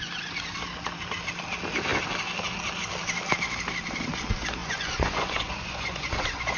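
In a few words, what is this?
RC car motor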